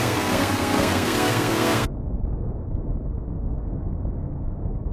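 Heavily effects-distorted sound track: a loud, harsh noise that cuts off abruptly about one and a half seconds in to a muffled low rumble, with a split-second dropout near the end.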